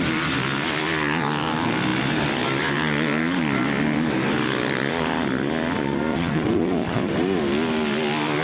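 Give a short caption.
Motocross dirt bikes racing, their engines revving up and down through the gears without a break, with more than one engine at times.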